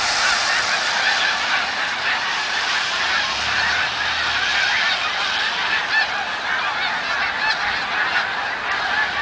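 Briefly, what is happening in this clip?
A large flock of snow geese flying overhead, honking continuously as a dense, overlapping chorus of many birds calling at once.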